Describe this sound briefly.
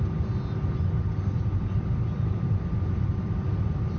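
Steady low roar of a Boeing airliner's cabin in flight, the drone of engines and rushing air, with a faint steady hum of higher tones over it.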